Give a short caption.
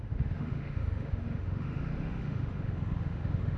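Yamaha R15 V4's single-cylinder engine running at low speed in slow traffic.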